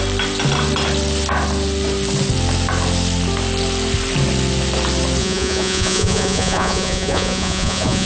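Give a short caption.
Bottle gourd chunks sizzling in hot oil in a pan while a wooden spatula stirs them, with a few sharp knocks and scrapes of the spatula against the pan.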